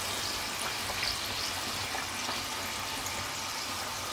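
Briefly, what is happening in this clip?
Samosas deep-frying in a pot of hot oil.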